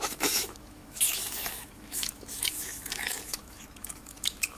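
Close-up eating sounds of a person gnawing boiled chicken off the bone: chewing and sucking, with irregular wet mouth clicks and a few short noisy bursts.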